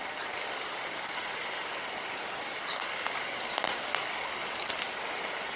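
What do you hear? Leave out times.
Folding stainless steel keychain scissors being handled and pulled open by hand: faint scattered metal clicks and ticks.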